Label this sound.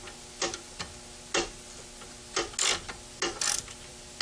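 ratchet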